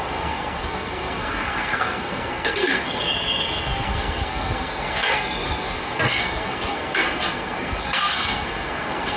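Kitchen clatter: about half a dozen scattered knocks and clinks of cookware and utensils being handled, over a steady background hum.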